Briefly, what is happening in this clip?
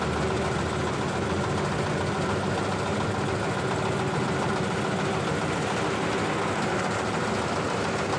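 Engine of a self-propelled power thresher (corn, soybean and rice) running steadily at idle with a knocking beat. A few vehicles pass briefly on the road.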